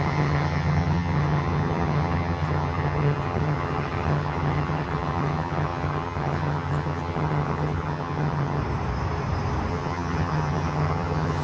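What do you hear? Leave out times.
Link light rail train running away along the elevated track, a steady low rumble of its running gear.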